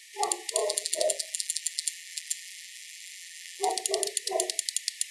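Two runs of rapid, faint computer-mouse clicks, about a second each, as an on-screen value is stepped one click at a time. Each run has three short, muffled low sounds under the clicks.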